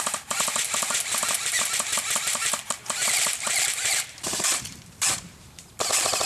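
Airsoft rifles firing full-auto: a long run of rapid clicking shots, about ten a second, then several shorter bursts with pauses between them in the last three seconds.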